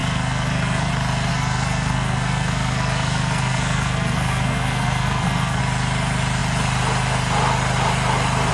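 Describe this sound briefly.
Pressure washer motor running steadily at constant speed, a loud even hum, with the hiss of the spray over it.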